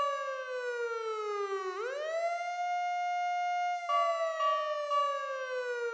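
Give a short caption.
Fire engine siren wailing. Each wail climbs quickly to its top pitch, holds there.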